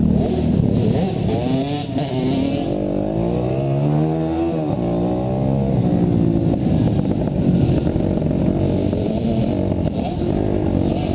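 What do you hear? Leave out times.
Mini motocross bike engine heard from on board while riding laps of a dirt track, its revs climbing and dropping with the throttle through the turns and jumps.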